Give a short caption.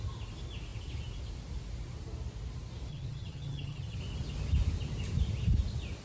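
Outdoor background of birds chirping faintly over a steady low rumble.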